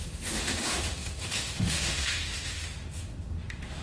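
Masking tape being peeled off a vinyl graphic and the van's panel: a series of short, soft rustles of the paper tape.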